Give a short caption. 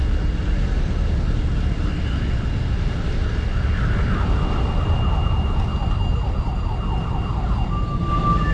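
Wind buffeting a camera microphone on a moving bicycle, over city road traffic.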